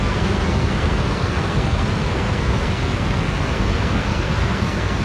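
Steady rushing wind and road noise from a moving vehicle, with a low, uneven rumble.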